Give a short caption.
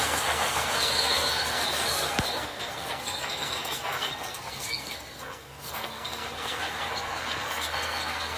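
Heavy machinery running steadily.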